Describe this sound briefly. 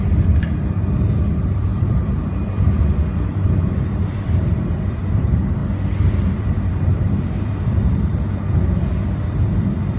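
Steady low hum of a jewelry laser welding machine and its water chiller running after being powered on, with a few faint clicks.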